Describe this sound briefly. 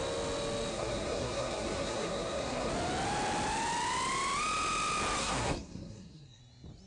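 Martian II FPV quadcopter's brushless motors and propellers whining, picked up by the onboard camera's microphone. The pitch climbs steadily as the throttle opens.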